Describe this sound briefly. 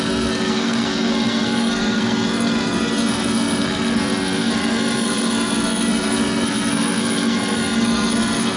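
Metal lathe running steadily while a twist drill in the tailstock chuck bores into the spinning bar stock: a steady machine hum with a few constant tones.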